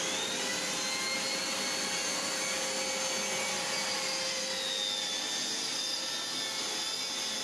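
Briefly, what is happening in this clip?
High-speed rotary tool on a flexible shaft grinding old grout out of a tile joint, its whine wavering up and down in pitch as the bit bites, with a vacuum cleaner running steadily at the hose nozzle beside it.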